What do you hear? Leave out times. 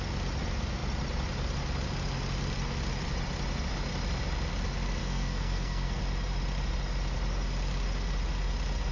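Semi-truck diesel engine running steadily at low speed while the rig maneuvers, a continuous low rumble.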